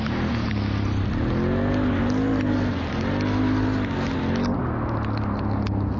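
Can-Am Outlander XT-P ATV's V-twin engine pulling hard on a dirt track, its note rising and falling several times as the throttle is worked. It runs over a steady rush of wind and tyre noise that thins out about four and a half seconds in.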